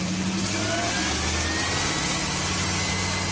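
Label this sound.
car engine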